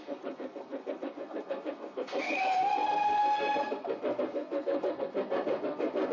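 Narrow-gauge steam tank engine working a train, its exhaust beating in a quick, even chuff. About two and a half seconds in it gives one whistle blast of about a second and a half, the loudest sound.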